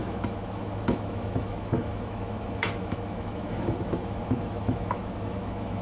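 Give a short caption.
Plastic spoon tapping and scraping against a glass baking dish while mashed potatoes are spread out in it: irregular sharp clicks and taps.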